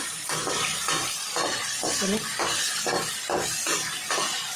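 Paneer cubes sizzling in hot oil in a metal kadai while a steel ladle stirs them, scraping and knocking against the pan about twice a second. The cubes are still damp from the fridge, which keeps the oil sputtering.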